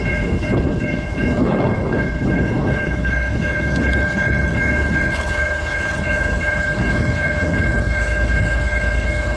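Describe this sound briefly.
V/Line N class diesel-electric locomotive pulling a passenger train away from a station: a steady low diesel rumble with several steady high tones over it and a faint whine rising slowly in pitch.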